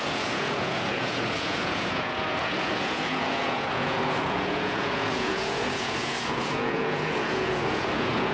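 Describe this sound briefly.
Several monster trucks' engines running and revving at once, a loud continuous din with engine pitches wandering up and down.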